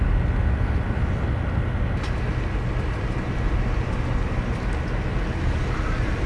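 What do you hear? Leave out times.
Steady low rumble with a hiss over it, unchanging throughout.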